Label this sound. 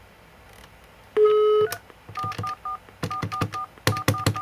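telephone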